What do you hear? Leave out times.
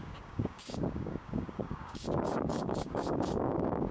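Aerosol cans of silly string spraying in short hissing bursts.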